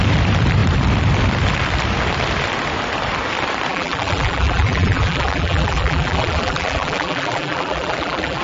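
Heavy rain falling, a steady hiss of drops, with a low rumble during the first couple of seconds and again about five seconds in.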